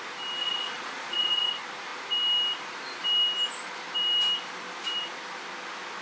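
A vehicle warning beeper on a bus sounds six times at one high pitch, about once a second. Each beep lasts about half a second and the last one is cut short, over a steady hiss of background noise.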